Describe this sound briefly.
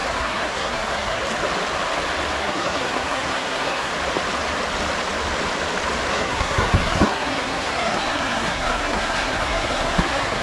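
White Clay Creek, a shallow stream, rushing steadily over a rocky riffle.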